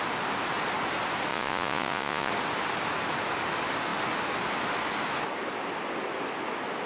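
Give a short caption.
Steady rushing of the upper Ganga (Bhagirathi) river, a dense unbroken roar of fast water.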